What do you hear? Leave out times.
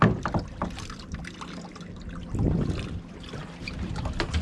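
Sea water slapping and splashing against a small boat's hull, with wind rumble on the microphone and scattered knocks and clicks from rods and gear on deck.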